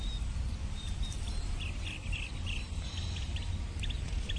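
Outdoor ambience with a steady low wind rumble. There is a run of short, high chirping squeaks about two seconds in and a brief falling call near the end.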